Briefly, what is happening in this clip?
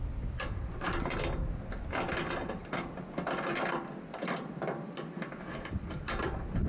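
Ratcheting box-end wrench clicking in short, irregular runs as it tightens a nut on a bolt.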